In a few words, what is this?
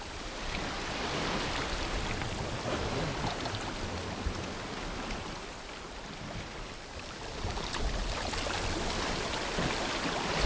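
ocean waves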